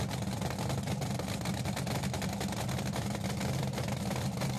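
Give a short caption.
Supercharged V8 of a front-engine nostalgia drag-racing car, loud and steady at idle just after its fire-up.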